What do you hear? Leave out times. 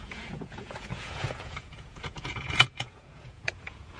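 Small clicks and knocks inside a parked car over a low steady rumble.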